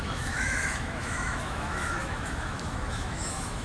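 A bird giving about three short calls in quick succession in the first two seconds, over a steady low rumble.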